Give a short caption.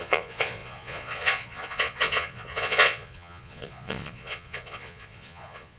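Dog eating rice mixed with fish from a stainless steel bowl: quick, irregular clinks and scrapes against the metal bowl as it eats.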